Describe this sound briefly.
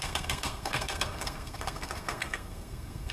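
Computer keyboard typing, faint.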